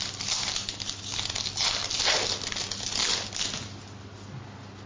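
Foil wrapper of a Prizm Premier League trading-card pack being torn open and crinkled: a run of crackling rustles that stops about four seconds in.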